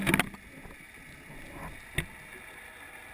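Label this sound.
underwater knocks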